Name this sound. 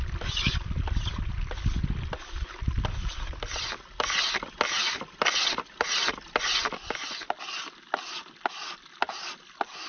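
bamboo scraping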